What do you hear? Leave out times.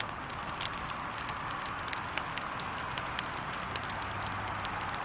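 Wood fire crackling: sharp, irregular pops and snaps over a steady hiss.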